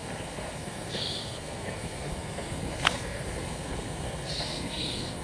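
Steady outdoor rustle and wind-like hiss, with a single sharp click about halfway through and a few short, high hissing chirps.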